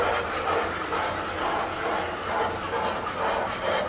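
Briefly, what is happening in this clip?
Tinplate toy electric trains running on their track: a steady mechanical running noise with a regular clicking of wheels over the rail joints and a low steady hum underneath.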